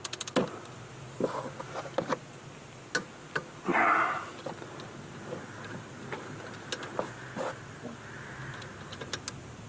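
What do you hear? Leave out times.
Scattered metallic clicks and taps of a ratchet and wrench on rear brake caliper bolts as they are tightened to 20 foot-pounds.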